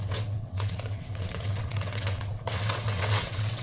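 Plastic packaging crinkling and rustling as a garment is unwrapped by hand, busier near the end, over a steady low hum.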